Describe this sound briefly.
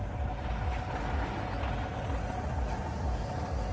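Fire truck's engine running steadily, a low rumble with a faint steady whine, as it drives the pump feeding a hose that waters the saplings.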